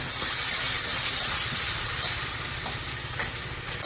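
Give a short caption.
Tempering spices sizzling in hot mustard oil in a kadai, with a spatula stirring and clicking against the pan now and then.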